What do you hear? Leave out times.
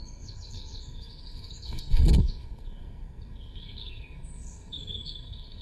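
Garden songbirds singing continuously, high-pitched, with fast trills and rapidly repeated notes.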